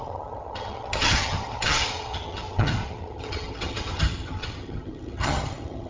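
A door knocking and rattling: a loud knock right at the start, then about five more at uneven gaps, over a steady low hum.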